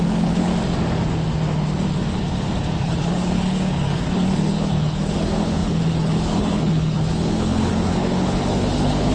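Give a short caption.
SA250 racing kart's engine heard from the driver's seat, revving up and dropping back again and again as the kart accelerates and lifts off through a lap.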